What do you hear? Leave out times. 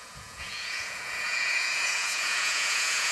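Steam locomotive 35018 British India Line, a Bulleid Merchant Navy class Pacific, blowing steam from its open cylinder drain cocks.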